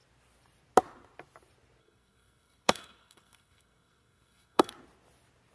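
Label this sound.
wood strikes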